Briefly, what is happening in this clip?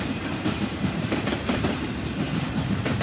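Double-stack container freight train rolling past, loud and steady: the wagons rumble and their wheels clack over the rail joints.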